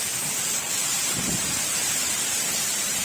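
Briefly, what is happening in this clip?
Heavy rain pouring steadily, with strong wind tossing the coconut palms and a few short low swells.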